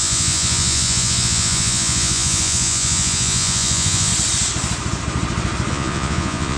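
VEVOR plasma cutter cutting thin steel: a strong, steady hiss of the air-plasma jet that cuts off suddenly about two-thirds of the way in. A low, rhythmic engine-like sound continues underneath.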